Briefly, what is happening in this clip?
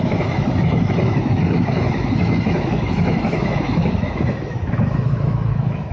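Diesel locomotive hauling a passenger train passes close at speed.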